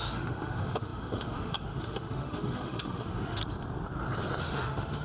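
Close-miked chewing of deboned chicken feet, with scattered sharp mouth clicks and crunches, over a steady low rumble.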